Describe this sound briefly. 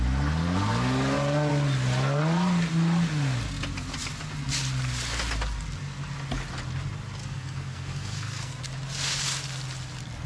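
Off-road vehicle engine revving up and down again and again as it works to climb a steep obstacle.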